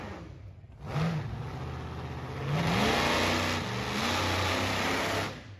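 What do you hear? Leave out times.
The JCB GT dragster backhoe's 1,500-horsepower engine running hard as the machine is driven.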